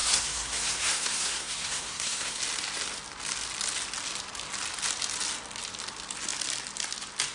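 Clear plastic packaging crinkling as hands handle a bag of diamond painting drill packets.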